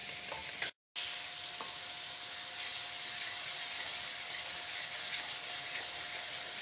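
Onion and spice masala sizzling in hot oil in an aluminium kadhai while it is stirred with a wooden spoon, with small scraping clicks of the spoon against the pan. The sound cuts out briefly about half a second in, and the sizzling grows louder about halfway through.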